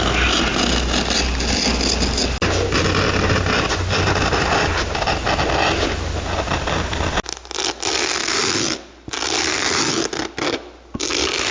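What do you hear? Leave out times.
Shoe-repair work on leather in short cuts. First a finishing machine runs along a boot's welt over a low motor hum.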